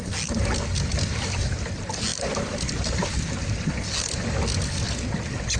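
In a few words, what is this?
canoe paddle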